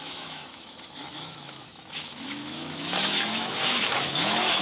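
Off-road race buggy's engine revving hard in repeated rising surges, getting much louder from about two and a half seconds in, with a rush of spinning tyres throwing loose gravel.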